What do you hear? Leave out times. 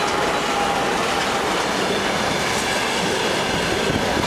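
Passenger train hauled by a ChS7 electric locomotive passing close by at speed: a steady rolling rush, the coach wheels clattering over the rail joints, with a faint high wheel squeal.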